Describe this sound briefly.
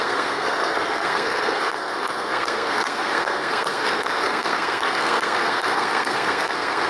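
Audience applauding steadily.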